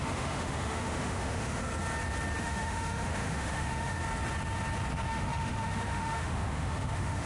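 Steady road and engine noise heard inside a car cruising at highway speed right beside a coach bus: a deep, even rumble with a thin, steady whine over it.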